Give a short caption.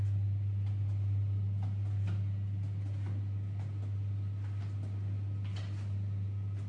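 Sangak bakery at work: a steady low hum, with scattered knocks and clatters of tools.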